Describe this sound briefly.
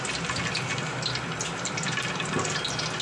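Whole peeled potatoes frying in oil in an aluminium pot: a steady, gentle sizzle with many small crackles and pops.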